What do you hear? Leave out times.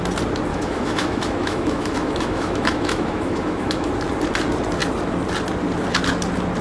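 A 3×3 Rubik's cube being solved by hand: its plastic layers turned in quick runs of irregular clicks and clacks, over a faint steady hum.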